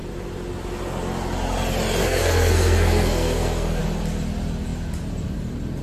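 A motor vehicle driving past. Engine and tyre noise swell to a peak about two and a half seconds in, then fade away.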